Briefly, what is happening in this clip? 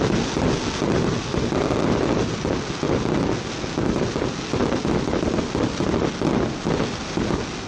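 Fireworks display: a dense, continuous crackle of bursting shells and pops.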